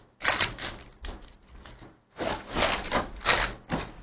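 A 2022 Panini Select football hobby box being opened and its foil-wrapped card packs pulled out and set down in stacks, in about four short bursts of rustling with quiet gaps between.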